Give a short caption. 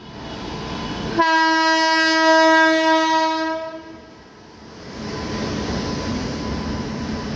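WAG-7 electric locomotive hauling a goods train through the station, its running noise growing as it nears.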